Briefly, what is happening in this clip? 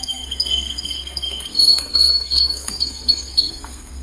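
Small birds chirping and twittering in a dense, continuous high-pitched chorus over a low steady hum.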